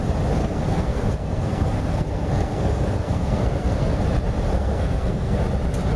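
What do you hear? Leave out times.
0.5 t/h (300,000 kcal/h) biomass sawdust burner test-firing, its blower and open flame jet making a steady low rushing noise.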